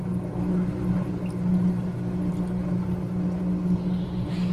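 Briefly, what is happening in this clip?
Panasonic 16 kg top-load washing machine running water into its drum onto a load of wet jeans, over a steady low machine hum, as it fills for a rinse.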